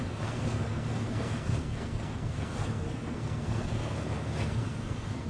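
Passenger river boat underway: the engine's steady low hum under water rushing past the hull, with wind buffeting the microphone.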